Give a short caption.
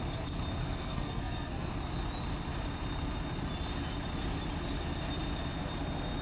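Steady engine and road noise from a running motor vehicle, with a constant high whine.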